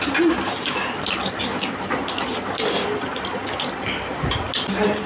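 Wet chewing, smacking and mouth sounds of people eating steamed momos, with scattered short clicks.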